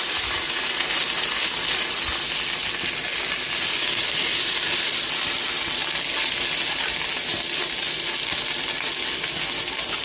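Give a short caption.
An egg frying over hard in a nonstick aluminium skillet, its yolk broken and the egg just flipped: a steady sizzle, with a few low bumps as a silicone spatula presses and moves the egg in the pan.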